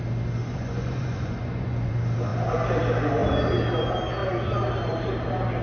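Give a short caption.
R68 subway train starting to pull out of the station: a steady low hum.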